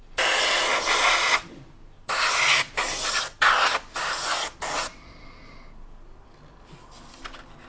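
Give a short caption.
Gravity-feed airbrush spraying paint onto a plastic model: a hiss of air and paint in short bursts, the trigger pressed and let go again and again.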